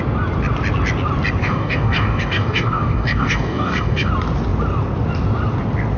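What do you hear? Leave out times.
Birds calling at a park feeding spot.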